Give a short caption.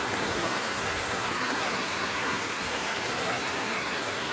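Lionel model trains running around the layout's track: a steady, even whirring noise of metal wheels on the rails and electric motors.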